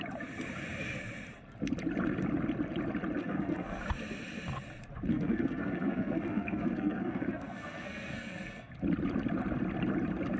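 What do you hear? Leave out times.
Scuba diver breathing through an open-circuit regulator underwater: a short hissing inhale.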